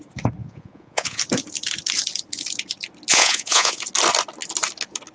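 A stack of trading cards slid and flicked through the hands, card rubbing on card: a quick run of short papery swishes, loudest about three and a half seconds in.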